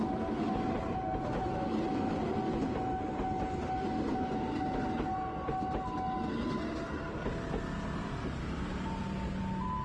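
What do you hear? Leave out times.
Electric commuter train (KRL Commuterline) passing close by.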